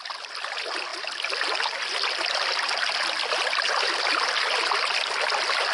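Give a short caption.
Small waterfall splashing down rocks into a stream.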